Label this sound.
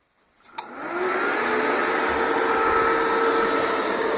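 cooling fan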